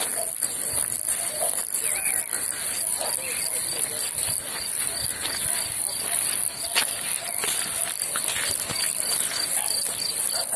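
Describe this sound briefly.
Crickets chirping in the grass: a steady high-pitched shrill with a fast pulse that never stops.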